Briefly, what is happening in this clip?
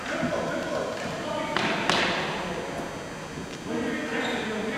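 Distant players' voices echoing around a gymnasium during ball hockey play.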